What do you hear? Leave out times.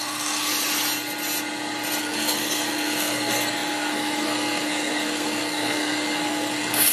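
A General wood lathe runs with a steady motor hum while turning tools cut a spinning mahogany blank. The cutting makes a scraping hiss that swells and fades with each pass, and the sound breaks off abruptly for a moment a few times.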